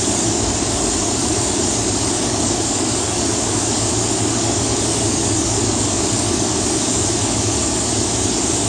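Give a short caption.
Overhead crane in a fabrication shop running with a steady mechanical rumble as it holds a steel plate on its chains.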